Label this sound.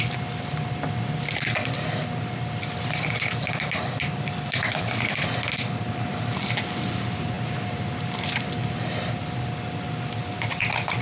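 gloved hands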